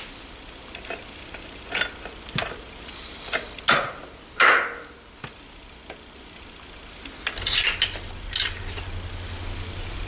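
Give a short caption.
Irregular metal clinks and taps as steel gears and a washer/shim are handled and fitted onto the gearbox shafts of a Tomos A35 moped engine, with a few sharper knocks among them.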